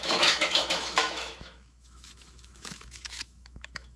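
Dry twigs and kindling rustling and crackling as they are handled and pressed into a small metal fire stand, loud for the first couple of seconds. Then fainter rustling and a few sharp clicks near the end.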